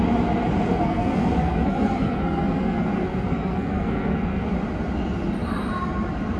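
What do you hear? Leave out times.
Electric train running through an underground station, the rumble of its wheels fading slowly.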